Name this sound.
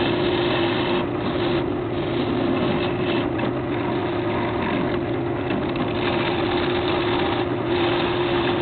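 wood lathe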